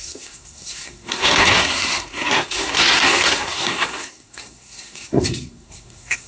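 Soft rustling and handling noises from a large sheet of pattern paper and drafting tools on a wooden table, in several short stretches, followed by one light knock about five seconds in.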